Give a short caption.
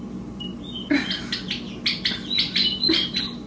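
Turkey poults about two weeks old peeping.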